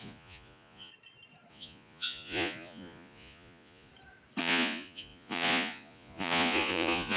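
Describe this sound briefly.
Metal clinks and knocks on the stainless-steel body of a mobile tandoor: light taps first.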